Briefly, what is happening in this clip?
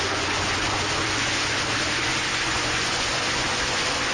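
Steady loud wind rush over an action camera's microphone on a Locost racing car at speed. The car's engine is faint beneath it, its pitch drifting slowly up and down.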